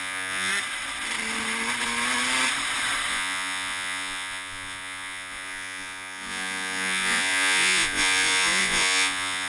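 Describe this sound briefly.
Yamaha YZ125 two-stroke single-cylinder dirt bike engine heard up close while riding, its revs repeatedly climbing and dropping as the rider works the throttle and gears.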